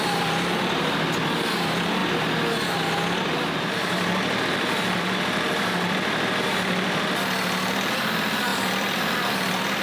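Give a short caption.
Kioti CK4020 HST tractor's diesel engine running, with its wheels on a roller test stand, over steady factory machinery noise.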